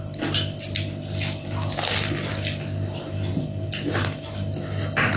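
A person biting and chewing a fried roll: faint, irregular mouth and bite sounds, the clearest about two seconds in, over a steady low hum.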